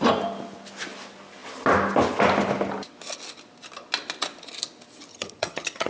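Metal hand tools and parts being handled at a truck's front wheel hub and suspension. A louder clatter with a low hum comes about one and a half seconds in, then a run of light, sharp metallic clicks and ticks.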